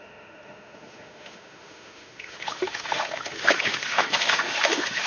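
Water splashing and sloshing in the shallow lake margin as a large mirror carp is released from a sling and kicks away. It starts about two and a half seconds in after a quiet start, with many quick splashes.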